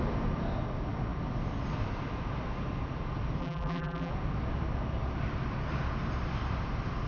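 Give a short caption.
Steady rumble of an ice arena's air-handling machinery, with a faint steady whine above it.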